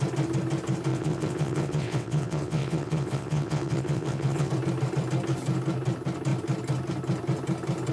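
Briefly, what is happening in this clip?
Computerized home embroidery machine stitching a design: a steady motor hum under a rapid, even needle-stroke rhythm. It is running smoothly, with no trouble, after repair of a bobbin case that kept jumping.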